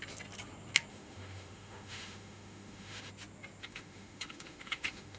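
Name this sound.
power tool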